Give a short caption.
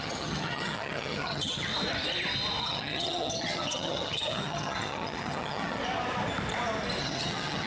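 Basketball gym ambience during a game: balls bouncing on the hardwood court amid overlapping chatter from players and spectators.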